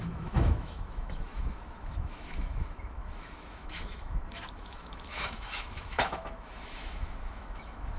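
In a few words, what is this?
ladder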